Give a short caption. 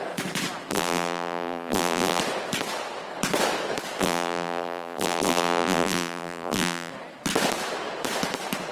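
Consumer aerial fireworks going off in a rapid, irregular run of sharp bangs, each burst trailing off in a short echo.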